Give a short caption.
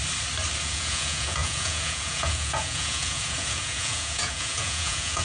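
Winged beans being stir-fried in a wok: steady sizzling, with irregular clinks and scrapes of the spatula against the pan.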